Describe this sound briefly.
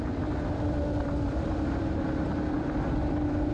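Motorcycle engine running at a steady highway cruise, its pitch drifting slowly up and down, over wind and road noise.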